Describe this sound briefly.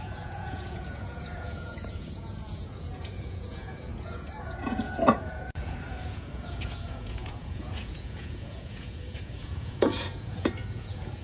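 Steady high-pitched insect chorus trilling throughout, with a few scattered light knocks.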